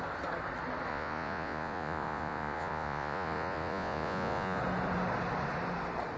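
Road traffic: a motor vehicle passing, its tyre and engine noise slowly swelling to a peak and fading again. There is a short knock right at the start.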